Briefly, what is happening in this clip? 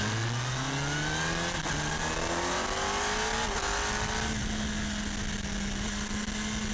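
Yamaha R1 (RN12) 998 cc inline-four engine accelerating hard through the gears, each upshift dropping the revs before the next rising run.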